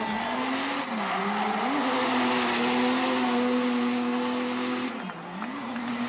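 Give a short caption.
The tuned 3.0-litre OM606 straight-six turbodiesel of a drifting Mercedes W123 wagon held at high revs under load.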